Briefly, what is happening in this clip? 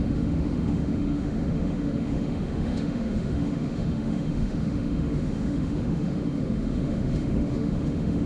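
Steady low hum inside a stopped R160 subway car, its onboard equipment running while the doors stay shut.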